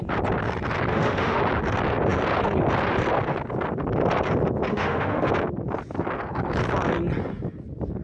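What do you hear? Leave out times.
Wind blowing across the microphone.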